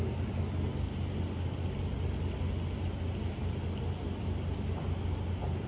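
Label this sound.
machinery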